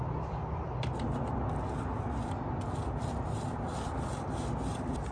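A paint roller rolling wet white topside paint over a sanded fiberglass boat transom: a soft, steady rubbing of repeated rolling strokes.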